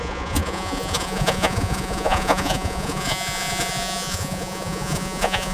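Refueling a reefer trailer's tank at a diesel pump: scattered clicks and metal knocks from the pump switch and nozzle. About halfway through, a whine with a hiss rises for about a second. A steady low engine hum runs underneath.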